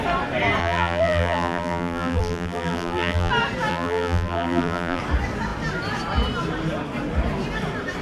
Bestensee, Deutschland - tombola at Gaststätte Seeblick
weekend summer party and tombola, village of Bestensee
(Sony PCM D50, Primo EM172)
Bestensee, Germany, 23 July, 20:30